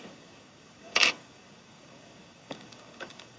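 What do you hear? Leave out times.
Irregular small clicks, taps and light rustles of hands handling a plastic Lego minifigure torso and a paintbrush over paper, with a few sharper taps among them.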